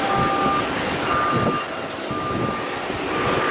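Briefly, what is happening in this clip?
Jet engines of a taxiing Boeing 737 airliner running with a steady rushing noise.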